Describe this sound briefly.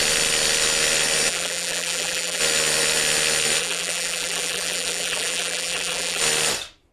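Ingco 20V brushed cordless rotary hammer drill hammer-drilling into a concrete block.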